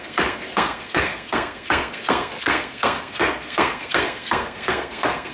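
Trainers striking a tiled floor while running in place with high knees: a steady beat of footfalls, nearly three a second.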